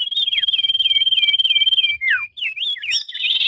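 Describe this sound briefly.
Common iora (cipoh) calling busily.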